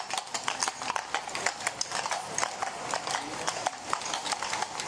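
Hooves of a pair of carriage horses clip-clopping on stone paving as the horses pull a carriage past, a quick, irregular run of sharp strikes, several a second.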